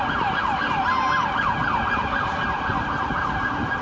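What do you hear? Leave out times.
Emergency vehicle siren in a fast yelp.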